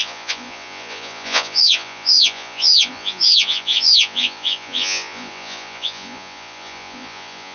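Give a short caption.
Newly hatched chicken chicks peeping.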